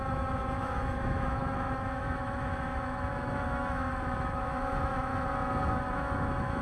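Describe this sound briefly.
Walkera Scout X4 quadcopter's brushless motors and propellers, heard from the onboard camera, running as a steady drone of several tones that drift slightly as the motor speeds adjust.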